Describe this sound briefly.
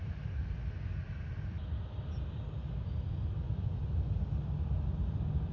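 Jet airliner engines running at low taxi power: a steady rumble with a higher whine.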